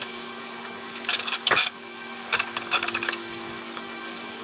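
Loose metal screws clinking and rattling as a hand picks through a cardboard box of screws, in two short bursts of clicks about one and a half seconds in and again about a second later, over a steady low hum.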